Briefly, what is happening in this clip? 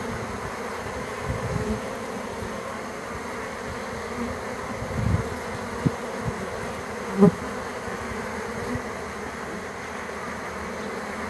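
Honeybees and wasps buzzing in flight around a water source: a steady hum of many wings, with a few brief louder buzzes as single insects pass close by.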